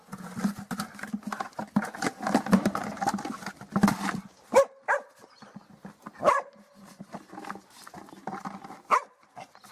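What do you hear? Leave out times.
A dog growling in play, in two long stretches, while a plastic flower pot knocks and scrapes over dirt with sharp clicks.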